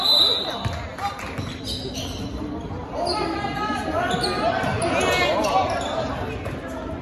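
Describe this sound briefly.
Basketball bouncing on a hardwood gym floor during a game, with players' and spectators' voices echoing around the gym.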